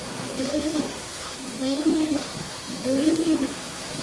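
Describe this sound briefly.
A pigeon cooing.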